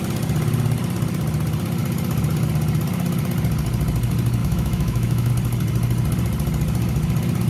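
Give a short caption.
Royal Alloy GT125 scooter's 125cc single-cylinder engine idling steadily after starting cleanly on a newly fitted stator.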